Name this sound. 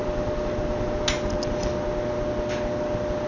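hum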